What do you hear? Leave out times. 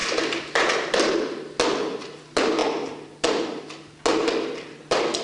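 Flowerpots knocked and handled in a synchronized routine.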